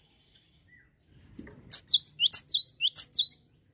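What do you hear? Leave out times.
Cinereous tit (gelatik batu) singing: soft high chips.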